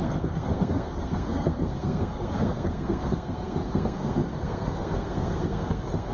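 Inside an R142 subway car running express through the tunnel: a loud, steady low rumble of the wheels and running gear with a rough, rattling texture.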